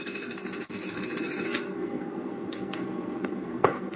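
A fast, even rattle of clicks that lasts about two seconds and then stops suddenly, followed by a single sharp click near the end. A steady low hum runs underneath.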